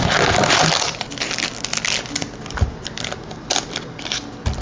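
Foil-wrapped Topps Chrome trading card packs crinkling and rustling as they are handled and stacked. The crinkling is loudest in the first second, then comes in short scattered rustles and ticks.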